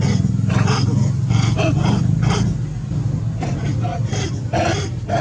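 Long-tailed macaques giving a string of short, sharp squeals and barks, over a steady low hum.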